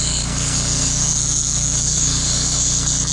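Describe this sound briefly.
Angle grinder grinding steel on a disc-harrow gang in several bursts.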